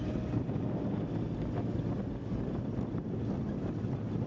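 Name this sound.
vehicle engine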